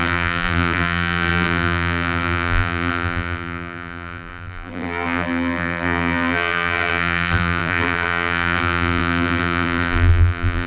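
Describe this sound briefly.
Dirt bike engine on the track, revving up through the gears again and again, its pitch climbing in steps and falling back as the throttle is eased, with wind and rattle over the camera.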